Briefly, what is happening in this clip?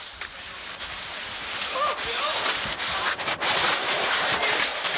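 Skateboards rolling on concrete, with several sharp board clacks and landings, recorded loud and hissy on a camcorder microphone.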